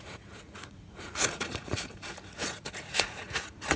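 Pages of a small booklet made of dried tea bags rustling and crackling as they are handled and turned by hand, in a run of short, crisp rustles starting about a second in.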